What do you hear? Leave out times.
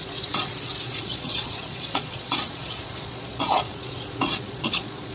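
Whole spices (coriander seeds, cumin, fennel, cinnamon, cardamom, dried red chillies) sizzling as they roast in hot oil in a steel kadhai. A steel slotted ladle stirs them, scraping and clinking against the pan many times over the steady sizzle.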